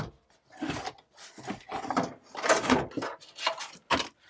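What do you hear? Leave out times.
A heavy metal-cased inverter charger being tilted and dragged out of a wooden compartment: a run of irregular scrapes and knocks against the wood.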